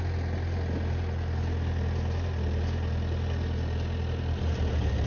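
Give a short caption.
Heavy diesel engine of earthmoving machinery running steadily.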